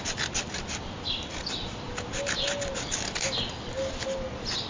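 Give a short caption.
Small scissors snipping through thin cardboard in several runs of quick cuts.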